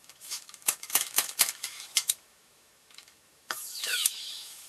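Ramrod working in the barrel of a Pedersoli 20-gauge flintlock double shotgun while loading: a quick run of sharp taps and clicks as the load is seated, then, after a short pause, a longer sliding sound of the rod moving along the bore.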